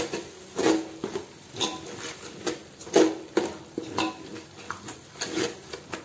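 Metal spoon scraping and knocking against a metal cooking pot as a thick spice masala is stirred, in irregular strokes about one to two a second.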